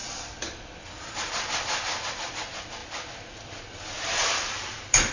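Dry instant rice pouring from a cardboard box into a metal measuring cup with a grainy rustling hiss, then tipped into a saucepan of boiling chicken broth. Near the end come a few sharp clicks, the metal cup tapping against the pot.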